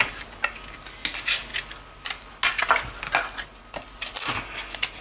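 Cardstock and patterned paper being handled and set down on a cutting mat: a string of short, scattered rustles and light taps.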